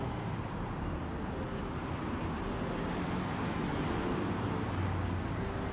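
Street traffic noise: motor vehicles running along the road, with a low engine hum that swells slightly about four and a half seconds in.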